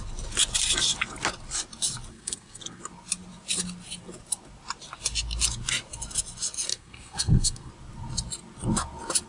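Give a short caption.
Origami paper being folded and creased by hand: a string of small, crisp paper crackles and clicks, faint, with a few soft low thuds of fingers pressing the paper down on the table.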